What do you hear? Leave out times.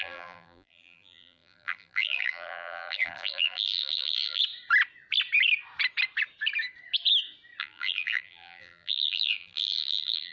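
Red-whiskered bulbul singing, a run of short, quick chattering phrases with brief pauses between them.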